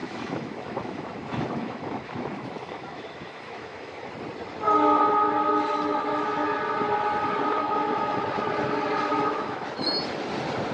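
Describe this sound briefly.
Passenger train running along the track, heard from an open coach window as a steady wheel-and-rail rumble with wind.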